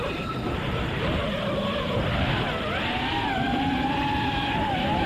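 FPV quadcopter's brushless motors and folding propellers whining, the pitch rising and dipping with throttle, over a rough rumble of wind and prop wash on the onboard camera.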